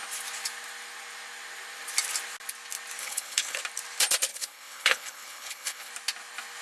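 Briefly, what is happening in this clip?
Sped-up sound of hand work on a plastic-bodied chainsaw: frequent sharp clicks, knocks and scrapes of parts and tools handled on a wooden bench as covers, bar and chain come off. A faint steady hum runs underneath.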